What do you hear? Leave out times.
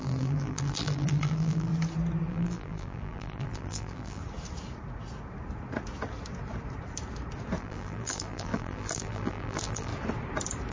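Angle ratchet Phillips screwdriver clicking as it backs out a screw.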